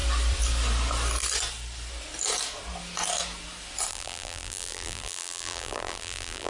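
Raw broccoli being bitten and chewed close to the microphone: a run of irregular crunches, the longest and loudest about five and a half seconds in. A low rumble sits under the first couple of seconds.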